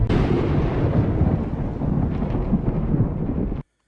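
A thunderclap with rolling rumble, sudden and loud just after the start, then a steady roar that cuts off abruptly near the end.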